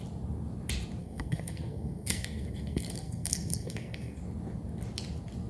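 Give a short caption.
A person chewing and biting chocolate close to the microphone: irregular crunches and clicks.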